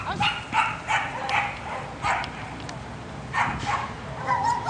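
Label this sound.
dog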